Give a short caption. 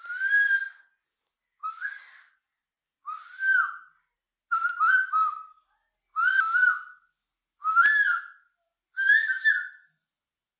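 A boy blowing into his cupped hands to imitate a conch shell, giving a series of about sixteen high, whistle-like blasts.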